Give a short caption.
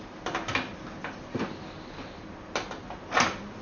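Plastic covers of an HP LaserJet P3005 laser printer being fitted back onto the casing by hand: irregular clicks, knocks and sliding, rubbing scrapes.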